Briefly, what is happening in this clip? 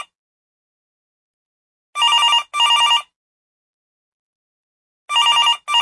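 Old telephone bell ringing in a double-ring pattern.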